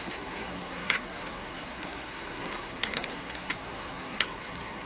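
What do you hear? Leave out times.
Scattered light clicks and ticks of fingers handling wires and a capacitor inside a tube tester's wired chassis, over a steady background hum.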